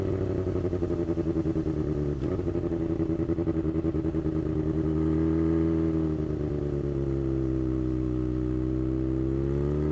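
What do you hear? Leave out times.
Kawasaki Ninja ZX-6R's inline-four engine with an aftermarket exhaust, riding in traffic: the revs rise and fall gently several times with throttle roll-offs and pick-ups.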